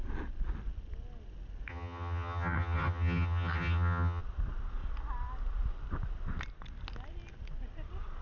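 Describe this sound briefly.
Repeated knocks and rubbing from a handheld GoPro action camera being moved about, over a steady rush of water, with brief indistinct voices.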